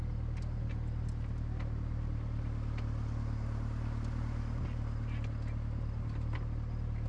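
Boat's outboard motor running steadily at an even pitch, with a low hum that does not rise or fall.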